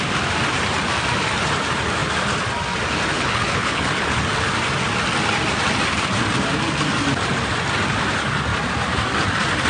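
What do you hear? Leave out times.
Motorbikes and cars riding round the wooden wall of a well-of-death show: a loud, continuous din of engines and wheels on the planks that swells a little now and then.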